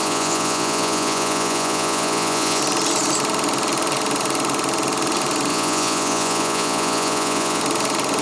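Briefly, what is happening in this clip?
Film projector running steadily, a continuous mechanical whir and clatter with no change throughout.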